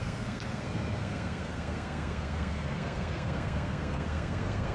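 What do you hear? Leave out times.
Ocean surf breaking on a harbour bar: a steady rush of waves, with wind buffeting the microphone as a low rumble.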